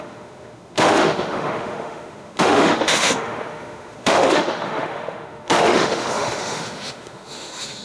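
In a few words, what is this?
shotgun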